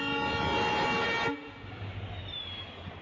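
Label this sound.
train horn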